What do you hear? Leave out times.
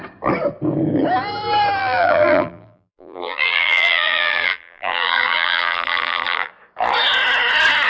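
Pigs grunting and squealing.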